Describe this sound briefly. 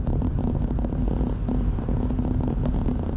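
Car driving, heard from inside the cabin: a steady low rumble of tyres on the road and the engine, with a constant hum underneath.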